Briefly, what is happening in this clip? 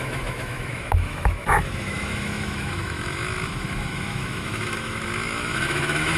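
Quad bike engine running at low revs.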